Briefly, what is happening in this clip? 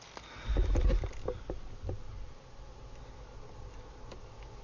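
Footsteps crunching over dry, rocky ground.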